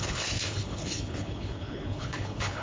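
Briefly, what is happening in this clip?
Chunks of rock sugar (mishri) being scraped across a plate and tipped into a steel mixer-grinder jar: rattling and clinking of the crystals and of the plate against the jar.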